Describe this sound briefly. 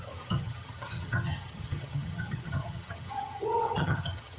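Slow, scattered keystrokes on a computer keyboard, faint.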